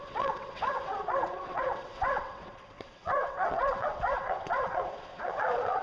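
A pack of English bear hounds baying on a bear, calls coming about two a second. After a short break about two and a half seconds in, more dogs join and their calls overlap.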